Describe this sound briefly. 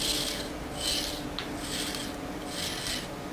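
Winding crown of a Rolex calibre 1556 movement turned by gloved fingers to set the hands.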